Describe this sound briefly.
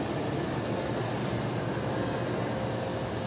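Steady, loud mechanical drone with a low hum underneath, even throughout with no separate knocks or calls.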